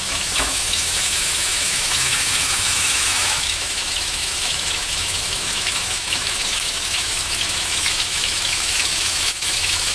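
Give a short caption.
Flour-coated chicken hearts deep-frying in hot oil.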